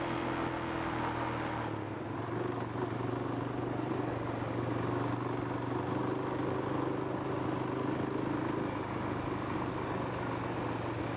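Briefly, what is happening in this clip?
Quad bike (ATV) engine running steadily while riding a dirt trail, over a constant rushing noise.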